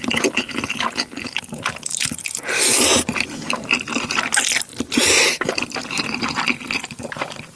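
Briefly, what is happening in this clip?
Close-miked slurping of jjajangmyeon noodles in thick black bean sauce, with wet chewing and smacking between mouthfuls. Several loud slurps stand out among the steady clicky chewing.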